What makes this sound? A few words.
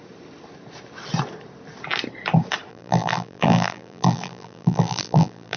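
ribbon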